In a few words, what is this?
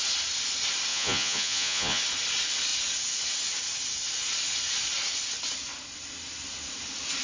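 plasma cutter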